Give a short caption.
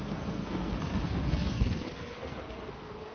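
Kids' 24V battery-powered electric drift go-kart driving: its electric motors whine.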